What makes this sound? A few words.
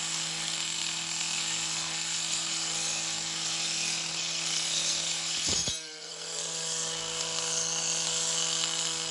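concrete saw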